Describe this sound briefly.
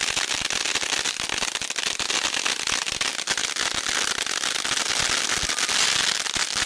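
A huge string of firecrackers, about 120,000, going off in one long, continuous dense rattle of pops with no pause.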